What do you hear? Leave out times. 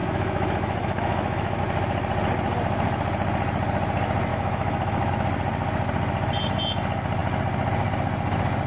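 Tracked mini combine harvester running steadily under load as it cuts and threshes standing rice, its engine and working mechanism making an even, continuous drone.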